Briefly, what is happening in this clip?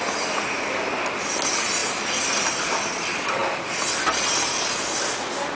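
Steady rubbing hiss from a Yamaha Crypton X moped's front wheel: the brake disc is scraping lightly against the caliper pads as the wheel turns. The whistle the owner is chasing in this wheel does not come through as a clear tone here.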